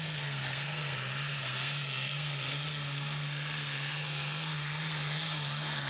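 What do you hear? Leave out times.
Limited pro stock pulling tractor's turbocharged diesel engine running hard at high, steady revs under load as it pulls the weight sled.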